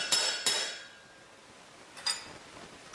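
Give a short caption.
Brass clock gear clinking against a drilled steel bar as it is handled and set over a hole: a few light clicks.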